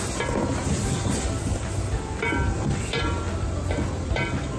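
Wooden spoon stirring beef and spice paste in a sizzling aluminium cooking pot, with three sharp knocks of the spoon against the pot in the second half that ring briefly.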